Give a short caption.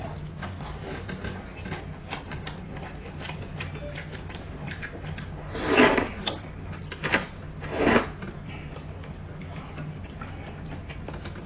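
People eating noodles with chopsticks.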